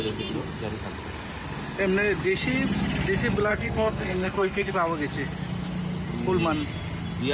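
Speech in short phrases inside a stationary car's cabin, over the steady low hum of the car's engine idling.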